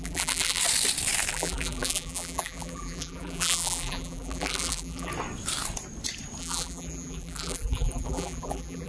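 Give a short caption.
Two children biting into and chewing fried chicken rolls, with repeated, irregular crunches.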